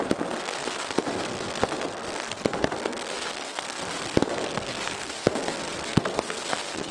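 Fireworks going off: a dense crackling hiss with sharp bangs coming irregularly, several a second at times, and a short whistle near the end.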